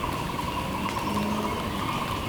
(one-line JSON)
{"title": "水上, 桃米里, Puli Township - in the woods", "date": "2016-04-19 06:25:00", "description": "morning, in the woods, Bird sounds, Frogs chirping, Water droplets fall foliage\nZoom H2n MS+XY", "latitude": "23.94", "longitude": "120.92", "altitude": "518", "timezone": "Asia/Taipei"}